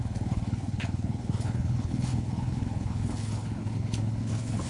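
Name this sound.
motorcycle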